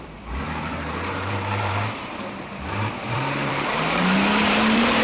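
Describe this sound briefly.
Nissan Patrol Y60's 2.8-litre straight-six turbo-diesel revving in several short rising bursts.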